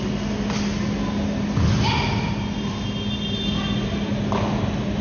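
Sports-hall background during a kabaddi raid: a steady low hum under distant players' and spectators' voices, with a few sharp thuds or claps.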